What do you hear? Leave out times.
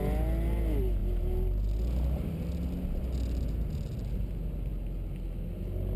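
2016 Ford Focus RS's turbocharged 2.3-litre four-cylinder accelerating hard from a standing start.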